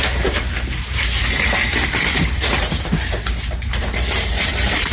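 Box cutter slicing through packing tape and cardboard on a large carton, an uneven run of short scratchy cuts and rustles, with one sharper tap near the end.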